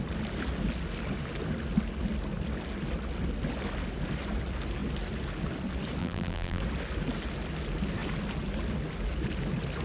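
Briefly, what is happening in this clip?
Motorboat engine running steadily at towing speed, with wind and water rushing past.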